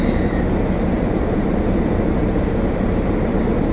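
Steady rumble and hiss inside a car cabin, with a short click at the start.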